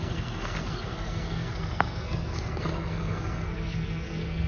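A steady low engine hum of a motor vehicle or machine running, with one short sharp chirp a little before the middle.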